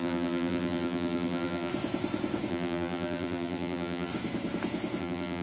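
Workshop machinery running in the background with a steady, rapid pulsing beat, about eight beats a second.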